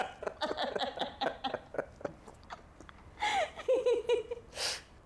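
Male laughter: a run of quick rhythmic ha-ha pulses for about two seconds, then a second burst of laughter after a short pause, ending in a brief hissing breath.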